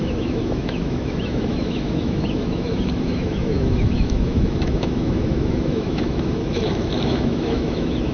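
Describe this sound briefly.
Gentle water lapping against the hull of a small drifting boat.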